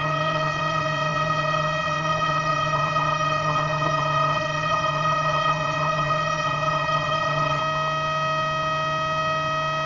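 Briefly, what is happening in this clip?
Steady electrical hum with a high, even whine on a Cessna Skyhawk's intercom audio feed, unchanging throughout.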